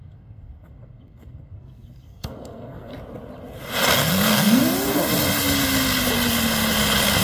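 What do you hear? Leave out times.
Ground bloom flower fireworks.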